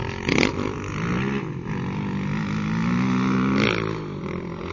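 A 450R four-stroke motocross bike's engine revving up and down, its pitch falling, then climbing slowly for a few seconds before dropping again. Two brief rushes of noise come through, about half a second in and about four seconds in.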